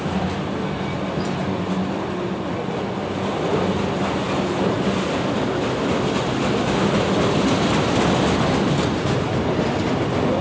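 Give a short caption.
Autorack freight cars rolling past on the rails. Steady wheel-and-rail noise, with repeated clicks as the wheels run over the rail joints.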